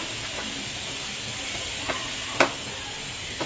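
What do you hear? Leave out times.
A metal spatula stirs and scrapes a grated-coconut mixture in a nonstick pan over a gas burner.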